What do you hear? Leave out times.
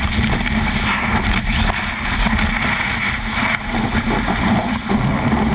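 Loud, steady rush of wind buffeting a GoPro mounted on a snowboard's nose, mixed with the board sliding and scraping over snow on the way down the slope.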